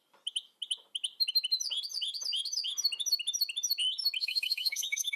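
White goldfinch × canary hybrid (a 'mixto') singing: a fast, unbroken run of chirps and trills that starts about half a second in.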